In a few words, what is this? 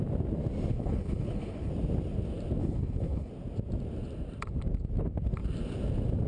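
wind noise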